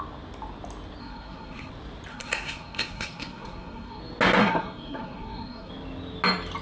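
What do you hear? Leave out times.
Whisky poured from a bottle into a glass tumbler, with faint dripping and trickling. Small clinks follow.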